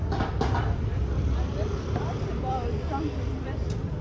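City street ambience at night: a steady low rumble of traffic under snatches of passers-by talking. Two short knocks come just after the start.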